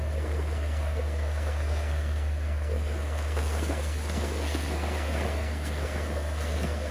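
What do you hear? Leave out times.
Beach ambience: wind on the microphone and gentle surf, over a steady low rumble.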